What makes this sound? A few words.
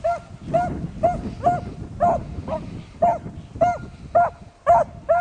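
dog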